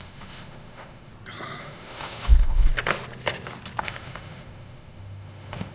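Papers rustling and being handled at a podium microphone, with a heavy low thump about two and a half seconds in and a few light clicks after it.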